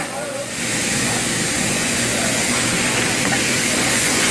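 Chicken, sliced onion and tomato sizzling in a frying pan over a gas flame, being tossed and stirred. A knock comes right at the start, then the sizzle drops for about half a second before settling into a steady hiss.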